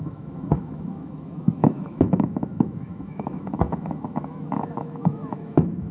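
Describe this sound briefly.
Aerial firework shells bursting overhead in quick succession: about a dozen sharp booms of uneven strength.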